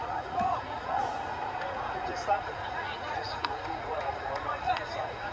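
Indistinct voices of players and onlookers calling out over one another at a soccer match, with a single sharp knock about two and a half seconds in.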